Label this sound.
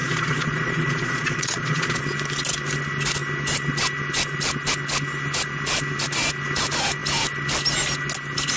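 hand tools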